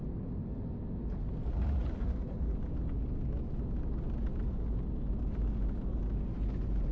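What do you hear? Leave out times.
Cabin noise of a jet airliner on its landing roll.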